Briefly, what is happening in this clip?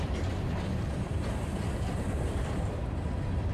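Freight train of covered hopper cars rolling past at close range, a steady loud noise of steel wheels on the rails.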